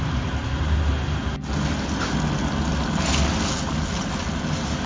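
Pot of water at a rolling boil on a gas burner, a steady bubbling rumble with hiss, as dried wheat noodles are lowered in; the sound breaks off briefly about one and a half seconds in.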